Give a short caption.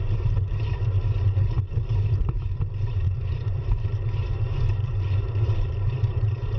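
Steady low rumble of a road bike rolling over city pavement, picked up by a camera fixed to the bike.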